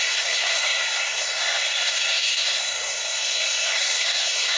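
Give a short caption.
Gravity-feed airbrush spraying paint.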